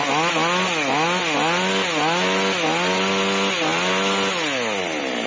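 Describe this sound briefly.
Oleo-Mac 925 two-stroke chainsaw with its throttle blipped about a dozen times, revving up and falling back in quickening repeats.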